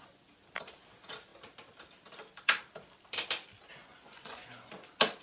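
A handful of sharp clicks and taps, plastic and metal, from hands and a screwdriver working at the wiring terminal block of a ductless heat pump's indoor head unit while control wires are fastened. The two loudest clicks come near the middle and about five seconds in.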